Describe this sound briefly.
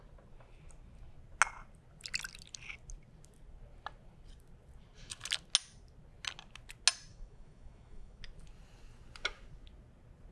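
Soup ladled from a porcelain bowl into a small porcelain cup: a metal ladle clinks and knocks against the porcelain several times, with liquid splashing and pouring.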